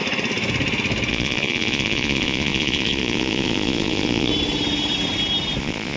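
Motorcycle traffic heard from a moving motorcycle: engines running with steady wind and road noise, no sudden events.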